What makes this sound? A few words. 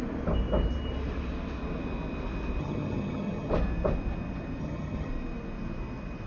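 tram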